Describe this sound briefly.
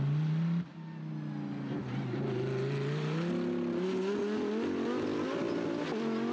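Lamborghini Huracan GT3 race car's V10 engine passing.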